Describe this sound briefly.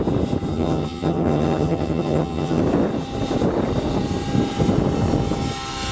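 Thunder Tiger Raptor 90 G4 RC helicopter in aerobatic flight: its two-stroke nitro engine and spinning rotor blades, rising and falling in loudness as it manoeuvres.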